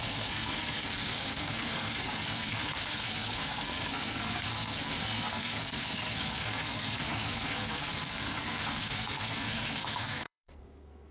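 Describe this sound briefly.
Starch-coated chicken pieces deep-frying in hot oil: a loud, steady sizzling hiss with fine crackles.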